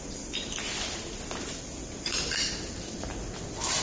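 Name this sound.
footsteps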